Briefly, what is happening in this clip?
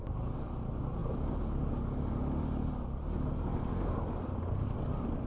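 Bajaj Pulsar NS200 single-cylinder engine running steadily under way as the motorcycle rides a rocky dirt trail, heard from the rider's own bike.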